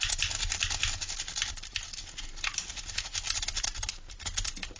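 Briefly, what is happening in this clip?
Dimple rake being worked in and out of the keyway of a Godrej DuraLock 9-pin dimple discus padlock under tension: a rapid, uneven stream of small metallic clicks and scrapes as the rake rattles over the pins.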